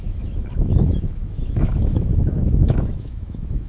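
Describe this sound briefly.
Wind buffeting the microphone over choppy water, with small waves lapping and knocking irregularly against the hull of a small boat.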